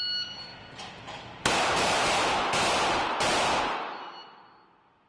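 A shot timer beeps once, then an M17 9mm pistol fires a quick string of about five shots, each one smeared by the long echo of an indoor range, the echo dying away over about a second after the last shot.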